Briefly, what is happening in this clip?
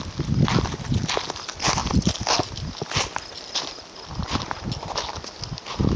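Footsteps crunching irregularly on a gravel road shoulder.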